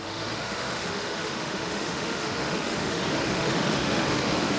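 Diesel engine of an International pulling tractor idling at the end of its pull, a steady low tone under a rushing hiss.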